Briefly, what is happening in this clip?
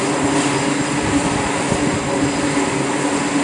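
Steady rushing noise and whine of jet engines running on an aircraft carrier's flight deck.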